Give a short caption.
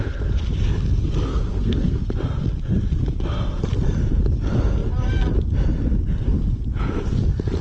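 Wind buffeting a helmet- or bar-mounted action camera's microphone as a mountain bike rides a dry dirt singletrack. Many clicks and knocks come through, the bike rattling over bumps.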